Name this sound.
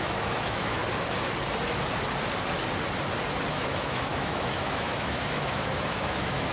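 rain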